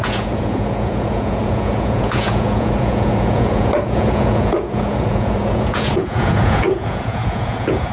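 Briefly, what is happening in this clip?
A steady low mechanical hum, such as a motor or engine running, growing slowly louder, with scattered knocks and clicks.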